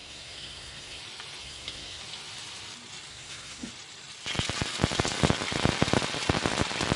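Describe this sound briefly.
Garlic, ginger, cinnamon and rock sugar frying in oil in a wok.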